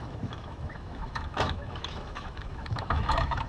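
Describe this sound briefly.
Steady rush of wind and water aboard a T-10 racing sailboat under spinnaker, with repeated clicks, knocks and clatter from the rigging and deck gear as the crew gybe the spinnaker.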